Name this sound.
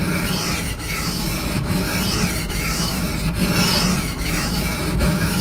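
whetstone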